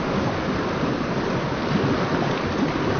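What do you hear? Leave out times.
Steady rush of a shallow river flowing among boulders, heard close to the water.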